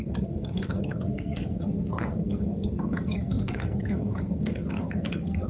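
Steady low wind rumble on the microphone while walking on sodden ground, with scattered small ticks and wet squelches.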